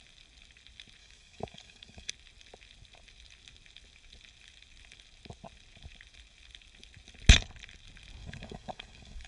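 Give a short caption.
Underwater sound.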